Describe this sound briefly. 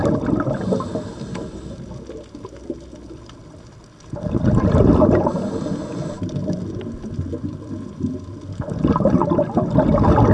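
A scuba diver's regulator exhaust underwater.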